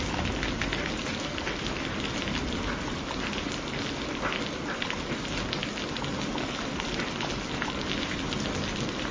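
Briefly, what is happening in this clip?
Steady rain falling, a dense patter of drops.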